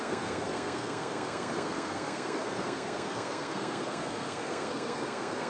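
Glacial meltwater stream flowing over rocks in small cascades: a steady, even rush of water.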